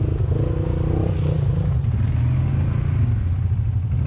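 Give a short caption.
Quad ATV engines running with a steady low rumble, several machines close together.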